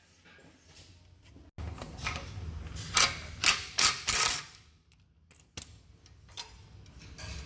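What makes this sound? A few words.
power ratchet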